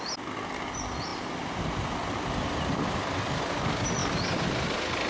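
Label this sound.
tractor engine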